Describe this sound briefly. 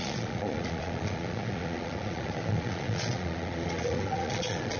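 Plastic clips of a Toyota Coaster's air filter box cover being pressed and snapped into place, heard as a scattered series of sharp clicks and knocks over a steady low hum.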